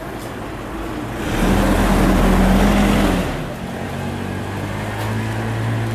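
A vehicle passes close by: a rushing swell with a low rumble lasting about two seconds, then a steady low hum.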